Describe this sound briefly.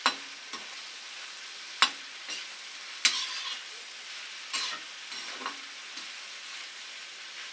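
Chopped mutton frying with a steady sizzle in an iron wok, stirred with a metal ladle that scrapes and knocks against the pan in many sharp clicks.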